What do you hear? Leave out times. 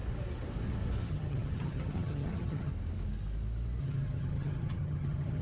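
Engine of a jangar, a motorised vehicle ferry.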